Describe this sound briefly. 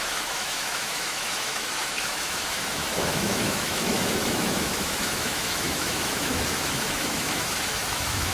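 Heavy rain falling steadily, with rolls of thunder.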